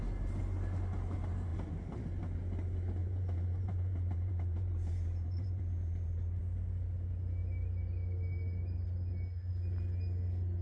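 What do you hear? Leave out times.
MBTA commuter diesel locomotive passing close with a deep engine rumble.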